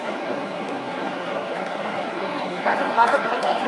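Indistinct voices carrying through a reverberant indoor arena over a steady hum. About three seconds in, high-pitched shouting voices get louder.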